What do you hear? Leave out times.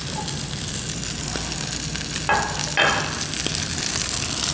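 Hot oil sizzling under a tilapia fillet in a stainless steel skillet, with the burner already off.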